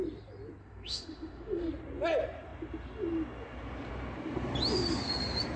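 Domestic pigeons cooing, with low coos repeated throughout. A few short high chirps come in among them, and near the end there is a high, steady whistle about a second long.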